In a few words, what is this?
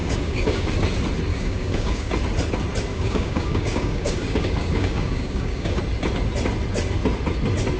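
passenger train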